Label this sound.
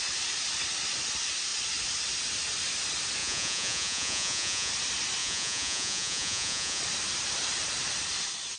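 steam locomotive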